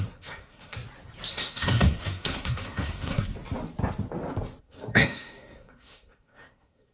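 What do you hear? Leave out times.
Two small dogs playing rough: irregular scuffling, thumps and paws scrabbling on a hardwood floor, with a sharp knock late on.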